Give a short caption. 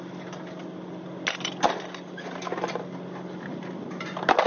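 Scrap appliances and metal racks being shoved, tipped and dragged across a trailer bed: repeated clanks, bangs and scrapes of sheet metal, some loud. Under them runs a steady engine hum.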